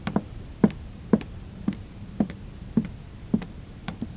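Hard-heeled shoes walking on a wooden floor: clicking footsteps, about two a second, in a small room.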